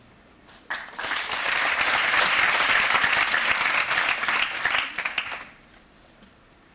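Audience applauding. The clapping starts suddenly about half a second in and cuts off about five seconds later.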